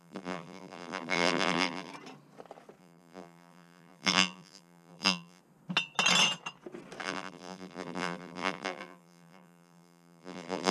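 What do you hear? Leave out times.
Empty glass bottles and aluminium cans clinking and rattling against each other as they are pulled by hand from a heap of empties, with a few sharp, ringing glass clinks among irregular handling noise.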